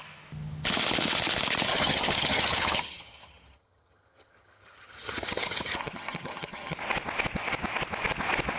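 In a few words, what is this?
submachine gun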